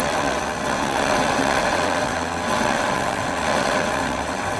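Daiso one-touch gas torch on a CB butane canister burning with a hissing jet of flame, its level wavering a little. The gas is not burning stably, which the user thinks may be down to the brand-new canister.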